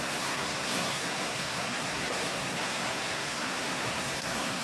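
Steady sound of a river flowing, with a few faint clicks.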